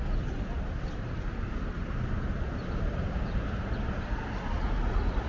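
City street ambience: a steady rumble of traffic with general street bustle.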